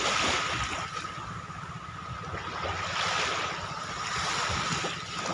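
Small sea waves washing onto the shore, the wash swelling twice, with wind rumbling on the microphone.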